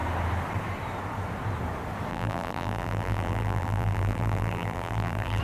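Steady low rumble of distant jet airliner engines across the airfield, with a few faint high chirps near the end.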